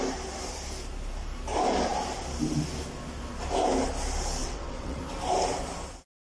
Sound when combing hair